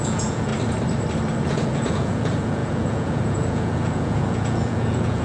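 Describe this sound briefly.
Steady engine and road rumble heard from inside a moving city bus.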